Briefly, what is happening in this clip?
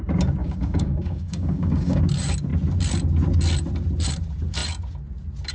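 Socket ratchet clicking in irregular runs as it turns and tightens the brake caliper bolts on a Ford Fiesta's front brake. A low rumble runs underneath.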